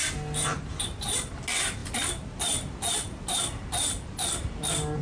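A comb's teeth being scratched over and over, a short rasp a little over twice a second.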